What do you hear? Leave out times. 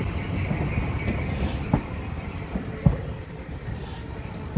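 Heritage railway carriage rolling slowly, heard from on board.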